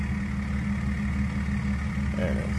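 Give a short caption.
Truck engine idling steadily, heard close to its exhaust.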